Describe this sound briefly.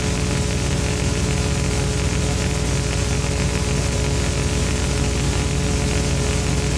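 Steady hiss with a constant electrical hum and nothing else: the empty soundtrack of a silent home-movie film transfer.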